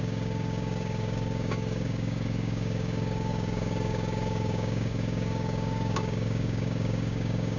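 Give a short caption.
Mach Pro MP15 mini excavator's engine being started: the starter cranks briefly.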